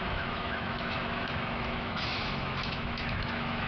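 A short scraping rustle about halfway through, followed by a few light clicks, over steady background hiss.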